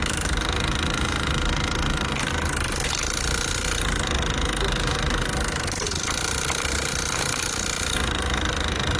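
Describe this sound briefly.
Printer running as a sheet of paper feeds out of its slot: a steady mechanical whir whose higher part cuts out and comes back several times.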